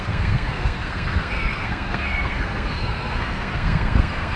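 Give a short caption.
Wind buffeting the microphone, an uneven low rumble over a steady outdoor hiss.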